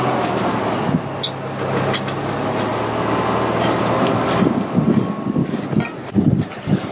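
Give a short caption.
A truck-mounted crane's engine runs steadily with a hydraulic whine that shifts in pitch, while it lifts a small yacht on slings.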